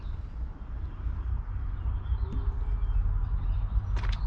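Footstep on gravel about four seconds in, over a steady low outdoor rumble with faint bird chirps.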